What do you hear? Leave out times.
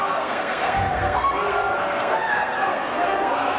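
Heavy-metal concert crowd cheering and shouting with many voices at once, the band not playing.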